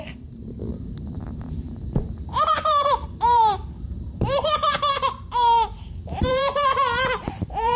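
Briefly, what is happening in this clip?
A baby laughing and giggling in repeated high-pitched bouts.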